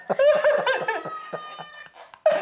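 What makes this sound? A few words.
laughter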